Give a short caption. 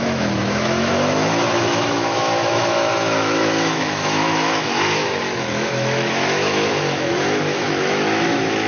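Lifted mud bog truck on tall tractor tyres racing across a mud pit.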